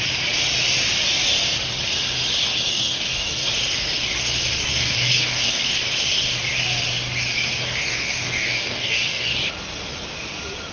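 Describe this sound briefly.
Dense, steady shrill hiss of a forest insect chorus over a low steady hum.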